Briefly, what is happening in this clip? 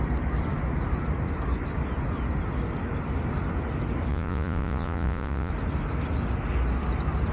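A large flock of crows calling at once: a dense, unbroken chorus of overlapping caws over a steady low hum.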